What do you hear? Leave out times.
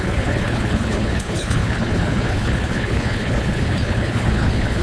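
A vehicle engine running steadily at idle, a constant low hum.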